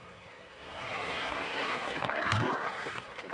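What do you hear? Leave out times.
Sea waves breaking and surf rushing close around the microphone.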